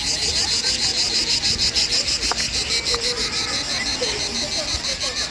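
Crickets chirring faintly in a fast, even pulse: a high, steady insect trill.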